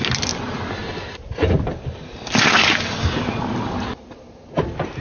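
A car tyre rolling slowly over objects on asphalt and crushing them: several crunching, squashing noises, the loudest about two and a half seconds in, with low tyre rumble between.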